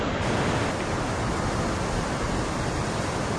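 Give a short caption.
Steady, loud rushing noise of wind on the microphone of a moving motorcycle.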